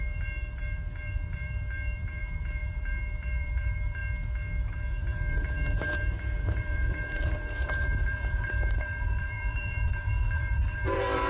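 Approaching diesel freight train: a low rumble under a high ringing that pulses two or three times a second, then holds steady. Near the end the locomotive's horn sounds loudly.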